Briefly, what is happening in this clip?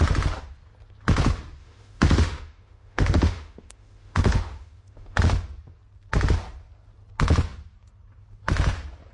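Rifle fire at close range.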